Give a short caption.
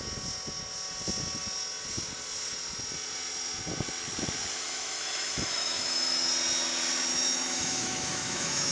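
Blade 550 X electric radio-controlled helicopter in flight: a steady high whine from the motor and drivetrain with the rotor blades' whoosh. The sound wavers in pitch and loudness as it passes.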